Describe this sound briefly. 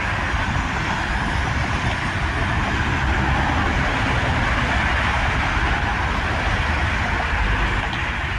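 Steady traffic noise from cars and vans passing at speed on an elevated expressway, mostly tyre noise on the road surface, swelling as a group of vehicles goes by and easing a little as traffic thins.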